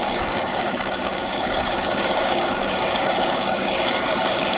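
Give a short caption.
Small metal lathe running while a Delrin plastic blank is turned.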